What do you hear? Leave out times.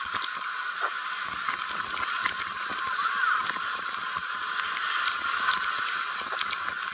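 Jet boat running through river rapids: a steady rush of engine, churning water and wind.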